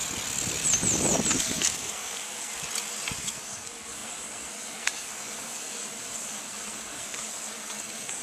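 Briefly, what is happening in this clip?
Wind and rolling noise on the microphone of a moving recumbent trike.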